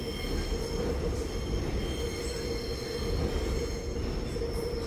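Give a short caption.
Seoul Subway Line 1 electric train taking a tight 250 m radius curve, heard from inside the car: the steel wheels squeal against the rails in several shrill tones over a loud running rumble.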